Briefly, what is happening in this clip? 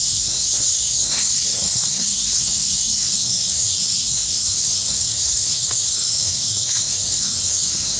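A steady high-pitched insect chorus hissing throughout.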